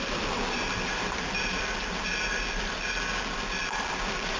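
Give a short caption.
Distant steam-hauled train approaching.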